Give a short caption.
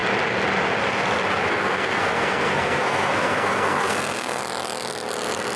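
A field of Bandolero race cars running laps. The drone of their small engines swells and fades as groups of cars go past.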